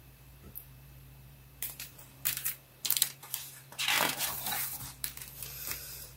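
Paper pages of a picture book rustling as they are turned, in a run of short crinkling bursts that are loudest a little past the middle.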